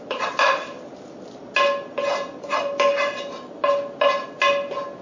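Wooden spoon knocking and scraping against a metal skillet to get the ground beef and bean mixture out, about ten knocks, each leaving the pan ringing briefly.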